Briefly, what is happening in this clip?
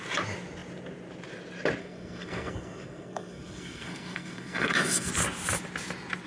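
Light clicks, taps and scratchy rustles of fingers handling a small cardboard pin backing card.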